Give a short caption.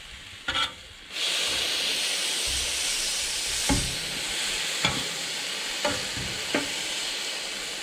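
Steak strips sizzling on a Blackstone flat-top griddle, with a metal spatula scraping and tapping on the steel a few times as the meat is turned.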